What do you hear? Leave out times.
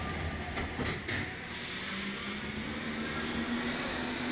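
Rubber-tyred MP89CC Paris Métro train pulling away and running through the tunnel, heard from inside the car.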